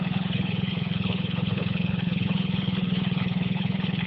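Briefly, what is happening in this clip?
Motorcycle engine running steadily while the bike is ridden, with a constant low hum and an even rushing noise over it.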